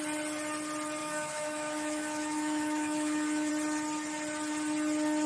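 Corrugated cardboard production line machinery running: a steady motor whine on one constant pitch over a continuous hiss of machine noise.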